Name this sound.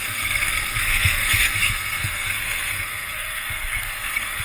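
skiing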